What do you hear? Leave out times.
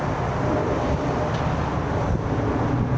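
Wind buffeting the microphone, a steady low rumble with faint hum underneath.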